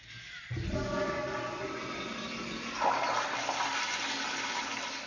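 Commercial toilet's sensor-operated flushometer valve flushing. A soft hiss leads into a sudden loud rush of water about half a second in, which runs for about four seconds, surges once midway and fades out near the end.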